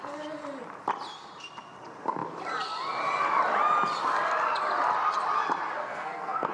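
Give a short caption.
Tennis rally.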